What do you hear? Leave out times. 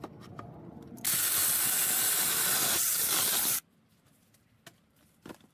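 Angle grinder fitted with a chainsaw bar and chain, sawing through logs.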